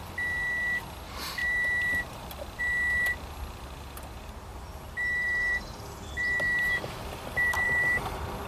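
Toyota Camry Hybrid's dashboard warning chime beeping in an even high-pitched pattern, about one beep a second, with a short pause about three and a half seconds in: the door-ajar warning. A sharp click comes about seven and a half seconds in.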